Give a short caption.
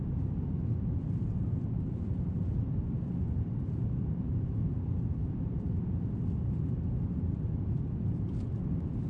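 Steady cabin noise inside an Airbus A350 airliner: an even low rumble of engines and airflow that does not rise or fall.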